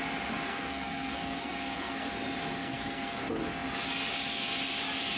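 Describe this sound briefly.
A steady mechanical hum in the workshop.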